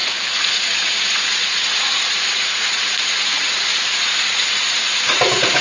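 Chunks of wild boar searing in hot lard and soffritto in a frying pan, sizzling steadily. There is a single light tick about two and a half seconds in, and a brief clatter near the end.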